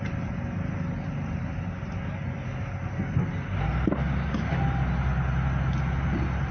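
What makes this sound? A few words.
crane engine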